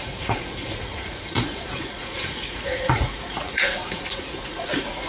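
A person eating with her fingers: a handful of soft mouth clicks and smacks from sucking at the food, spaced about a second apart over a quiet room.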